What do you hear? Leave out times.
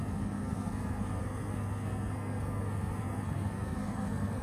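John Deere S-series combine harvester running while harvesting wheat: a loud, steady low engine and threshing drone.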